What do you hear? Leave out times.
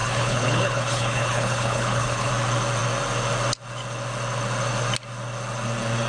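Metal lathe running steadily.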